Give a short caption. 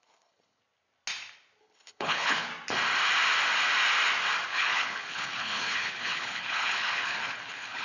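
Homemade calcium-carbide (acetylene) gas torch jetting gas hard through its needle nozzle with a loud hiss, under high pressure.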